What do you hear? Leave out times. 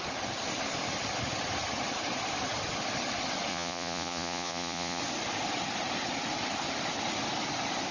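Waterfall pouring into a pool close by: a steady, even rush of falling water.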